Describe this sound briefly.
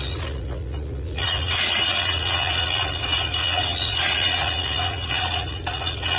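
Hand chain of a chain hoist rattling and clinking as it is hauled through the block, moving a heavy oak beam.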